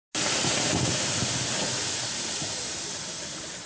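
Steam hissing loudly as water hits the hot stones of a sauna stove. It starts suddenly about a third of a second in and slowly dies down.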